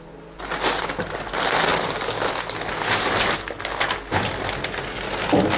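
Plastic shopping bags rustling and crinkling as they are handled and unpacked, starting about half a second in.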